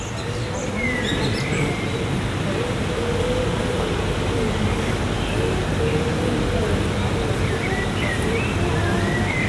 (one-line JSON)
{"title": "Kruidtuin van Leuven, Kapucijnenvoer, Leuven, Belgique - Blackbirds", "date": "2022-06-06 18:24:00", "description": "Tech Note : Ambeo Smart Headset binaural → iPhone, listen with headphones.", "latitude": "50.88", "longitude": "4.69", "altitude": "28", "timezone": "Europe/Brussels"}